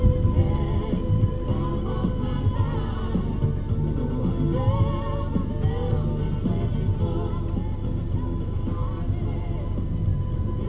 taxi driver commenting his sunday work and the atmosphere of soccer fans in his city. recorded june 15, 2008. - project: "hasenbrot - a private sound diary"
Saint Gallen, Switzerland